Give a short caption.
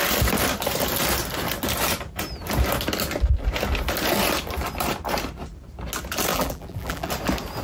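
Tissue paper crinkling and rustling in uneven bursts with short pauses as a pair of sneakers is unwrapped in a cardboard shoe box.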